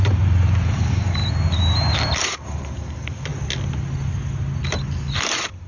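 Cordless drill with a 10 mm socket run in two short bursts, about three seconds apart, spinning off the nuts that hold the air filter housing on a 212cc Predator engine. A steady low hum sits under the first part and drops away at the first burst.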